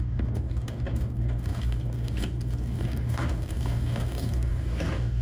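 Water pouring and splashing into a shallow clear plastic tub around a turtle, with a few light knocks; the pour stops near the end.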